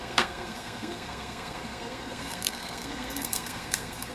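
Small clicks and ticks of a phone's metal midframe and broken display fragments being handled, with one sharper click about half a second in, over a steady background hiss.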